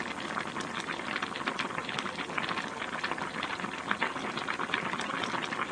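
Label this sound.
cooking food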